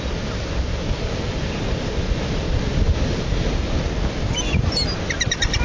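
Steady wash of breaking surf with wind buffeting the microphone. Near the end a gull gives a quick run of short, high calls.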